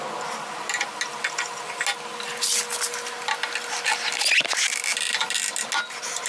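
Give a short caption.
Metal parts of a mini bike torque converter clinking, clicking and scraping as the pulleys and belt are handled and fitted onto the engine shaft, with a few short bursts of clattering.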